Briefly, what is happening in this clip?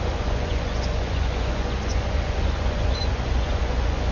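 Open-air trackside ambience: scattered short bird chirps over a steady low rumble and a faint constant hum.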